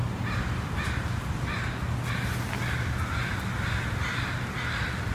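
A crow cawing repeatedly: a string of short calls starting about half a second in, roughly two a second, over a steady low hum.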